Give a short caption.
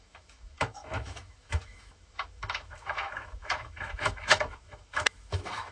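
Handling noise from reassembling a Glitter 811H spot welder.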